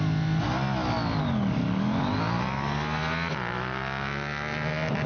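Drag-racing motorcycles held at high revs on the start line, then launching: engine pitch drops as the clutch engages and climbs as they accelerate away, with a gear change about three seconds in.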